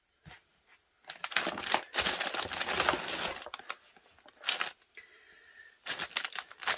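Crinkling rustle of a rolled-up cross-stitch project being handled and unrolled, in two spells: a longer one in the first half and a shorter one near the end, with small clicks between.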